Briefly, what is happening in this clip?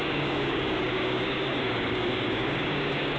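Syma X5C-1 quadcopter's four small brushed motors and propellers, heard up close through its own onboard camera: a loud, steady buzzing whine whose pitch drifts up and down as the motor speeds change in flight.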